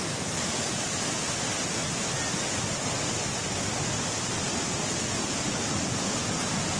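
Muddy floodwater rushing in a flash flood: a steady, loud rush of water with no breaks.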